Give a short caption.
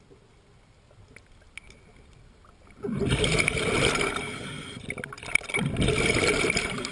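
Scuba diver's regulator underwater.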